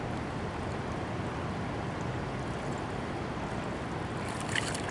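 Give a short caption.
Steady wash of river water with a couple of faint clicks.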